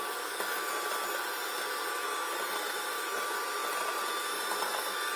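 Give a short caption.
Electric hand mixer running at a steady speed, its motor giving a constant whine as the twin beaters whisk cream cheese into a runny egg, sugar and oil batter.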